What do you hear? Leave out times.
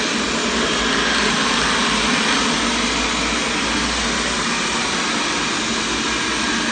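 First-generation Xiaomi Mi robot vacuum running: a steady whir from its suction fan and brushes as it moves along the floor.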